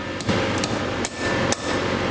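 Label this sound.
hammer on anvil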